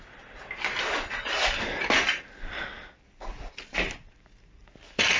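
A stepladder being handled and set up, clattering and knocking irregularly, with the loudest clatter near the end.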